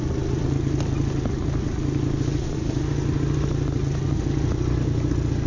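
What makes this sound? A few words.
ATV engine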